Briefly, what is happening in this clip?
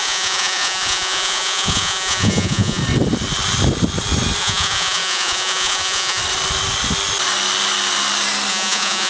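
Small handheld rotary tool starting up and running with a steady, slightly wavering whine, its abrasive wheel grinding and polishing the brass case of an old petrol lighter.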